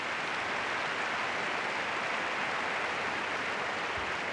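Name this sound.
crowd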